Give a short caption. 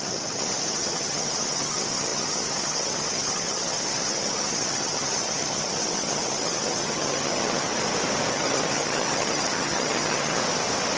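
Surf washing onto a sandy beach in a steady rush.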